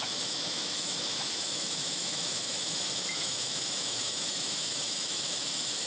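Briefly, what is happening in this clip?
Steady high-pitched hiss of outdoor background noise.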